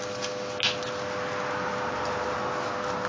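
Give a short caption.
A strip of paper being folded and creased by hand on a wooden table: soft rustling and scattered crisp clicks.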